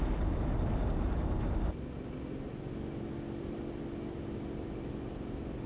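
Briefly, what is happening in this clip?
A vehicle on the move with a loud, even rumble of road and wind noise.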